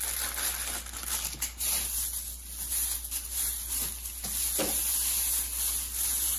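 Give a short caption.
Plastic shopping bag and clothing packaging rustling and crinkling as clothes are pulled out and handled, over a steady low hum.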